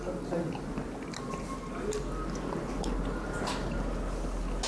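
A person biting and chewing roast suckling pig with thin, crisp crackling skin. About six sharp crunches or clicks are spread through the chewing.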